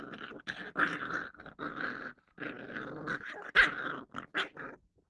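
A dog growling in a run of short bouts with brief breaks between them, with one louder sharp outburst about three and a half seconds in. It is an annoyed dog growling at being teased.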